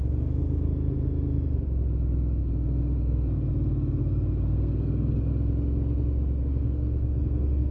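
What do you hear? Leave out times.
Ducati Monster 1100 EVO's air-cooled L-twin running through a Termignoni exhaust while riding.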